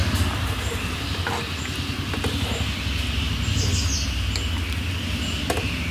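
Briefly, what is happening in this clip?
Steel ladle clinking a few times against a steel plate and an aluminium pressure cooker as dal is served, over a steady low background rumble.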